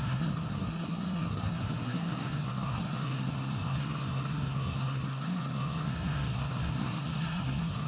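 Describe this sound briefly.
Breeze 420 hovercraft's Honda 690 V-twin engines running steadily, heard from on board, with the lift and thrust fan's air rush and water spray over them.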